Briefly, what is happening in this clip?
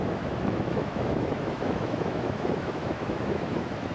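Ocean surf washing in at the water's edge, mixed with wind buffeting the microphone: a steady rushing noise with no distinct events.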